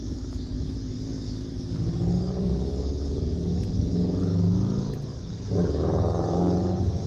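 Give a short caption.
A 2020 Subaru WRX STI's turbocharged flat-four running through an MBRP race catback exhaust with no resonator and no mufflers. It gives a loud, deep rumble as the car pulls away.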